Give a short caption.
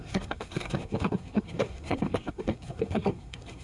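Nylon cable ties being handled and pulled through holes in a plastic wheelbarrow tub.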